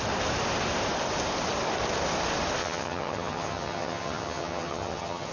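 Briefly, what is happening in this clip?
Steady rushing wind noise.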